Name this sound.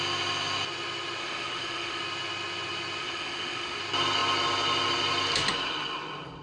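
lathe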